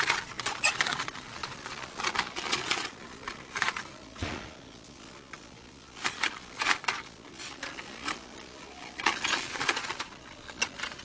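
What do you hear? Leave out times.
Hot Wheels cars in plastic blister packs clacking and rustling as a hand flips through them on metal store pegs: an irregular run of sharp clicks.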